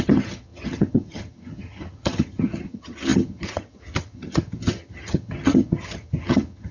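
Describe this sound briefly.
A loaf of white bread being crushed under bare feet: irregular crunching and crackling of the crust, mixed with soft thumps of the feet on the floor.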